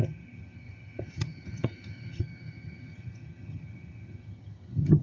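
Handling noise of a phone camera being positioned by hand: several light knocks and clicks over a faint steady high whine, then a louder low thump near the end.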